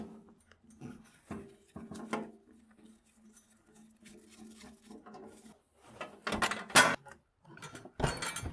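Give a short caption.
Screwdriver scraping and clicking against the steel sheet-metal case of an old arc welder as a part is worked loose, with a string of small taps.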